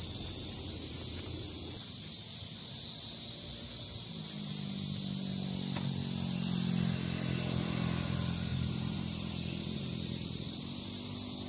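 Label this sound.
hiss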